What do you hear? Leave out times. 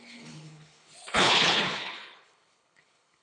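A man's drawn-out, low voiced yawn-groan in two parts.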